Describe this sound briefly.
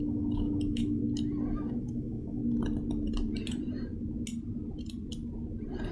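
Metal peeler scraping the thin skin off an avocado seed.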